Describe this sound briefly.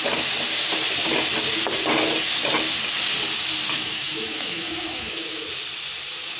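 Shredded vegetables sizzling in hot oil in a metal kadai while a wooden spatula stirs and scrapes them.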